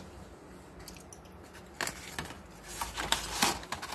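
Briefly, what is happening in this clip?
Packaging handled by hand: a chocolate piece set into its plastic tray.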